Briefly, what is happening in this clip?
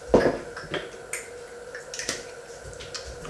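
Scattered light clicks and taps.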